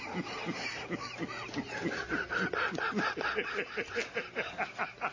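News anchors laughing hard: a long unbroken run of rapid ha-ha pulses, about four or five a second.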